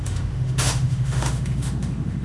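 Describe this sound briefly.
Footsteps and a door being opened, with a run of short clicks and knocks.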